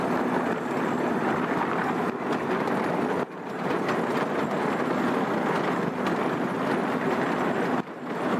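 Miniature 12-inch gauge ride train rolling along its track: a steady rattling rumble with wind noise, briefly dropping about three seconds in.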